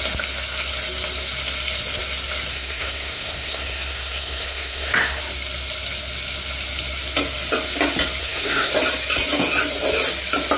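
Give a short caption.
Whole spices dropped into hot oil in an aluminium pressure cooker give scattered clicks, spoon taps and a light sizzle.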